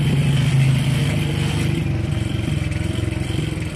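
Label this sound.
vehicle engine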